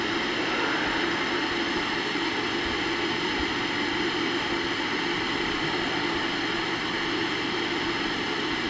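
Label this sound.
television static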